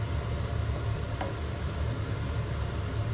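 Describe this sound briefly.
Kitchen exhaust fan running with a steady low hum, with a few light scrapes of a wooden spatula stirring spices and onions in a stainless steel frying pan.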